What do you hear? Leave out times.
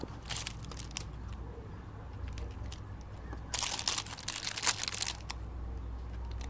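Clear plastic packaging bags crinkling in irregular bursts as they are handled and opened, over a low steady hum.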